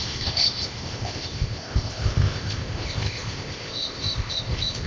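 Small songbird chirping: short high chirps, a few in the first second and then a quick run of several a second near the end, over a low rumble of wind on the microphone.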